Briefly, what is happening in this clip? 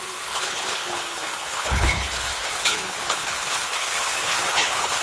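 Leafy greens sizzling as they stir-fry in a hot wok over a wood fire, with a metal spatula clicking and scraping against the wok as they are turned.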